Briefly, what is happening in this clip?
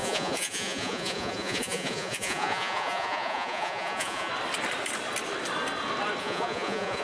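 Indistinct voices and general murmur in a large hall.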